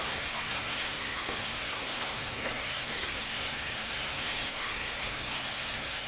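Samgyeopsal pork belly, kimchi and grilling cheese sizzling on a hot griddle, a steady hiss, with a few light clicks of metal tongs.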